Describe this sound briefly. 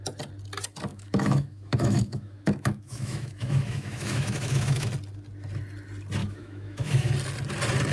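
Metal spoon scraping and crunching through thick freezer frost.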